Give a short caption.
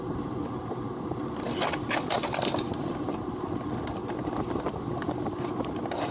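Doll packaging, a cardboard box with a clear plastic window, crackling and scraping as it is handled.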